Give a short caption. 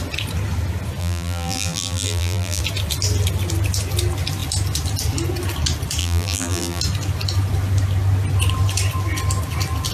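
An otter chewing dry kibble with its mouth open: irregular runs of small, sharp crunching clicks, over a steady low hum.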